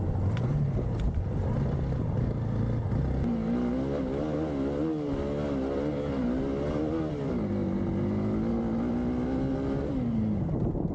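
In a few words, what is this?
motorcycle engine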